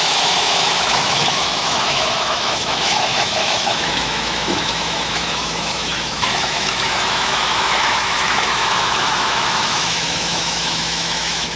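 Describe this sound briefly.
Tap water spraying steadily onto green onions in a bowl.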